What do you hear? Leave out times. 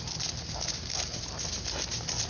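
A horse's hooves on grass and dirt: irregular hoofbeats over a steady low hum.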